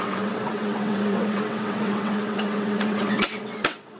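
A steady low hum, then near the end two sharp knocks, the second louder: a wooden mallet striking a clamped pine frame.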